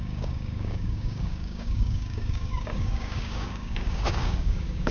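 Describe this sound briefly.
Portable petrol generator engine running steadily and evenly, without surging, on a newly fitted carburettor.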